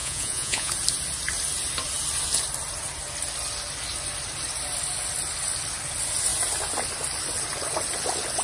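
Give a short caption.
Rounds of dough deep-frying in a wok of hot oil: a steady sizzle and bubbling with many small crackles, over a steady low rumble.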